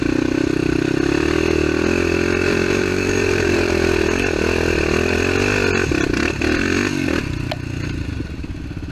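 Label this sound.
ATV engine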